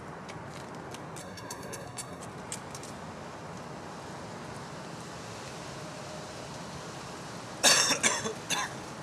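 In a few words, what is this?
ambient noise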